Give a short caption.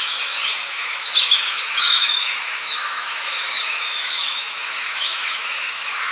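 Birds chirping and calling over faint outdoor background noise.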